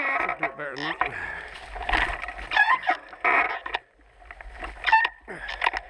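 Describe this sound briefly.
Mountain bike ridden over a dirt singletrack: continuous rattle and knocking of the bike over the rough ground, with tyre noise and a steady low rumble of wind on the microphone.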